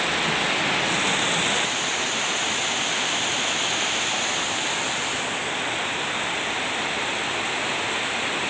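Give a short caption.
Heavy rain pouring down in a windstorm, a steady, loud hiss.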